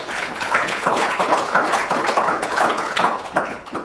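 Audience applauding, many hands clapping densely and dying away near the end.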